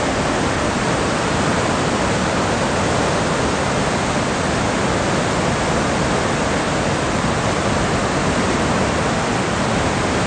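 Whitewater rapids of the fast Kunhar River rushing, a loud, steady roar of churning water.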